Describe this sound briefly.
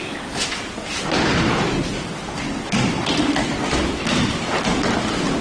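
Aikido breakfalls on tatami mats.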